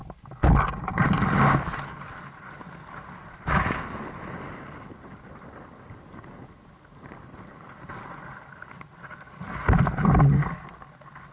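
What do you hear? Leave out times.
Underwater sound picked up at a speargun-mounted camera on a breath-hold dive: scattered clicks and crackles.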